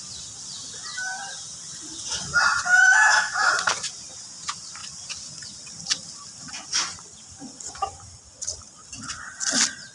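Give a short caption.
A rooster crowing.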